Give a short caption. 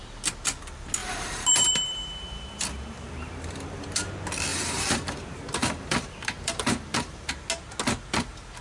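1958 Royal FP manual typewriter being typed at moderate speed: irregular clacks of the typebars striking the platen.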